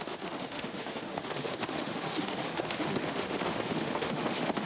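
A group of horses galloping on dry, dusty ground: a dense, continuous clatter of many hoofbeats, growing a little louder toward the end.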